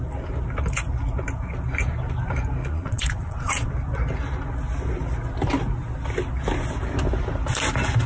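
A person biting and chewing food close to the microphone: scattered small crunches and mouth clicks, with a louder knock near the end.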